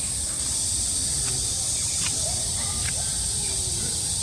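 Background ambience: a steady high-pitched hiss over a low rumble, with faint distant voices and a few scattered short chirps.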